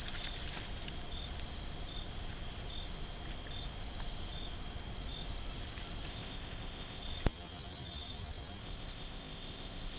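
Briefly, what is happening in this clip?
A nighttime chorus of insects trilling steadily in several overlapping high, pulsing voices.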